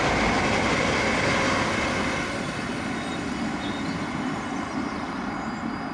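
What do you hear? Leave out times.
South Western Railway electric passenger train passing along the line.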